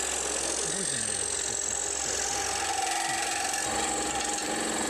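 Pegas 21-inch scroll saw running steadily, its reciprocating blade cutting an interior fretwork shape in a wooden trivet blank.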